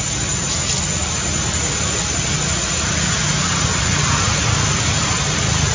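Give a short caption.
Steady high-pitched insect drone over a low, even rumble.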